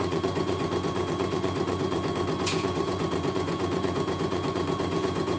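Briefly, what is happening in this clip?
CNY computerized embroidery machine stitching out a design: a fast, steady rattle of the needle going up and down as the hoop moves.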